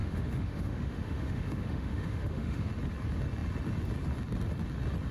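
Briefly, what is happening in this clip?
Steady low rumble of an Indian Railways passenger train running at speed, heard from inside a coach, with rushing air noise and no pauses.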